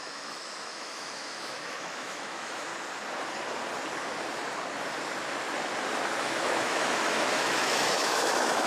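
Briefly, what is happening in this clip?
Small white box truck coming up from behind on a cobblestone street.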